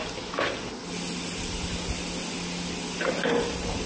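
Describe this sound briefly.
Beef masala sizzling and frying in an aluminium pressure cooker as a thin steady hiss.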